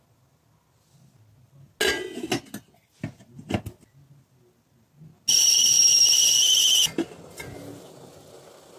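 A glass pot lid clinks down onto a steamer pot with a short ring, followed by a few lighter clicks. About five and a half seconds in, steam escapes under the lid in a whistling hiss lasting about a second and a half, which cuts off suddenly.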